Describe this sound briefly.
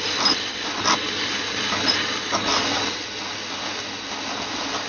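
Pillar drill boring holes in an aluminium block.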